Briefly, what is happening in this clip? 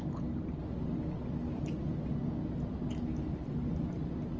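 A knife sawing through a tough steak on a plate, with a few faint scattered clicks and wet squishes, over a steady low background hum.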